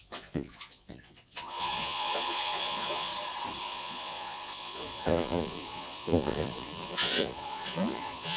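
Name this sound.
running liquid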